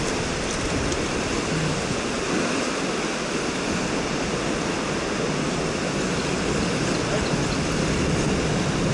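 Steady rush of fast river water churning through whitewater rapids.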